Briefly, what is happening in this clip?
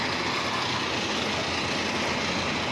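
Cereal co-extrusion production line running: a steady machinery drone from the extruder, motors and conveyors, with a constant low hum underneath.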